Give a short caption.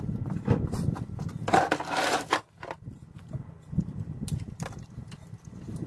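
Scattered metallic clinks, knocks and rattles of hand tools and loose bolts while a ride-on mower's rear end is unbolted.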